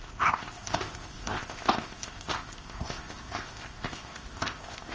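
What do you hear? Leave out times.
Footsteps on a dirt path: irregular scuffing steps and small clicks.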